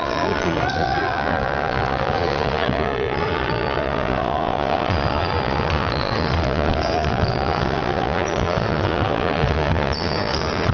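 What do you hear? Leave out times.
Basketball game sounds echoing in a gym: a ball bouncing on the hardwood floor, short high sneaker squeaks and players' voices calling out.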